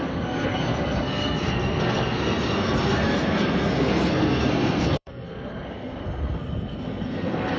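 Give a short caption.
Jet noise from a twin-engine Embraer airliner's turbofan engines as it flies low overhead, a steady dense roar with a faint falling whine.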